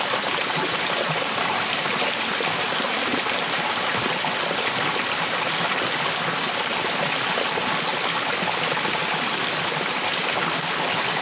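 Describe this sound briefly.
Steady rush of water trickling and running over rocks, with a few faint taps.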